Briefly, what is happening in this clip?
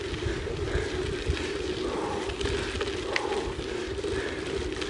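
Wind buffeting the microphone over a steady rumble of travel along a sandy forest track, with a few sharp clicks.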